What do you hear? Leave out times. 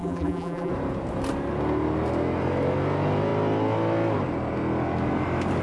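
2009 Mercedes-Benz S63 AMG's 6.2-litre V8 accelerating hard, heard from inside the cabin.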